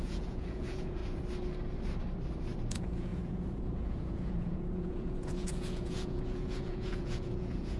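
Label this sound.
footsteps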